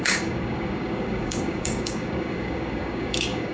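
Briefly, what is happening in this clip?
A handful of short, sharp clicks and taps, about six spread unevenly.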